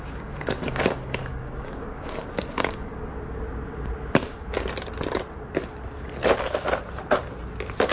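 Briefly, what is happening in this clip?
Objects being rummaged through and handled in a trunk: irregular knocks, clacks and rustling as items are picked up, moved and set down, with a few sharper knocks standing out.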